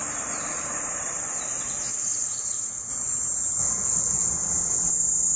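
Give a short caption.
A loud, steady, high-pitched chorus of insects shrilling in summer woodland.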